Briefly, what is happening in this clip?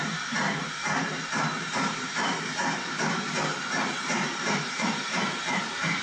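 Steam locomotive working up the line towards the listener.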